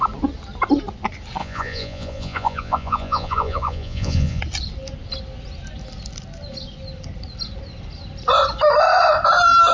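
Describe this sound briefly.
Free-range desi chickens clucking in short runs of quick calls.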